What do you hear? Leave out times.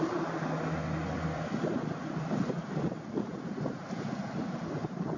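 Heavy diesel trucks on a highway.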